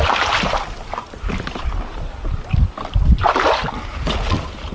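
Gusty wind and water noise on a phone microphone aboard a small fishing boat, coming in uneven bursts, with low rumbling knocks from the phone being handled.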